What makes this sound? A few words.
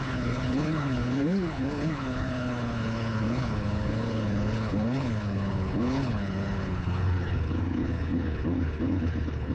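dirt bike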